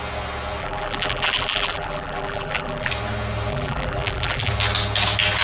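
Computer keyboard being typed on in two short runs of keystrokes, one about half a second in and one near the end, over a steady low hum.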